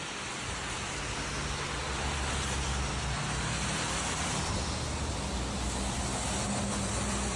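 A motor vehicle passing close by: a low engine hum and tyre noise grow steadily louder, peak near the end, then fall away.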